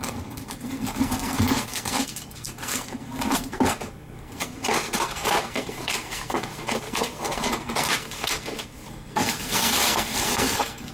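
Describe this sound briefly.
A cardboard trading-card box being opened and emptied by hand: the flap torn open, foil card packs rustling and crinkling as they are pulled out and stacked, with scattered sharp taps as they are set down on a table.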